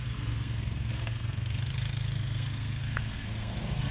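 An engine running steadily at a low idle, a constant low drone with a fluttering rumble underneath.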